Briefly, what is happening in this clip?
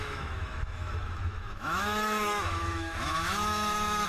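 Minimotard engines being ridden hard on a tight track.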